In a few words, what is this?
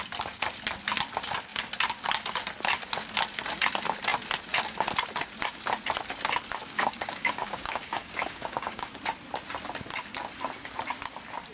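horse hooves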